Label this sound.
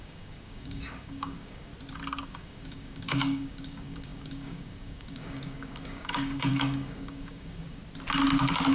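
computer keyboard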